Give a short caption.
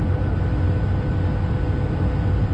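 Cabin noise inside an Airbus A220-300 taxiing after landing. A steady, dense low rumble from the ride over the taxiway is overlaid with a few faint, constant hums from its PW1500G geared turbofans running at idle.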